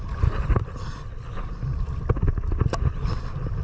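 A small fishing boat under way at sea: a steady low rumble of engine, water and wind. Several sharp knocks and clicks come from gear being handled close by, the loudest about three seconds in.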